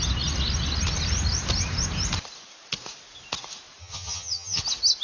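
Small birds chirping, a quick run of short rising chirps. A low outdoor rumble under the first half cuts off abruptly about two and a half seconds in, leaving the chirps and a few faint ticks.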